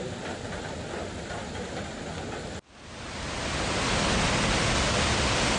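A quieter, steady background that cuts off about two and a half seconds in, then the rush of river rapids over boulders, fading in over a second or so and running as a loud, steady roar of water.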